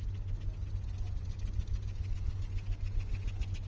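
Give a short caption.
Bare hands rubbing together and brushing right up against a Blue Yeti microphone: fast, continuous rubbing strokes with a deep rumble from the closeness to the mic.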